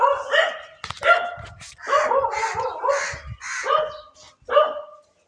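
A dog barking repeatedly in short, high-pitched yelping calls.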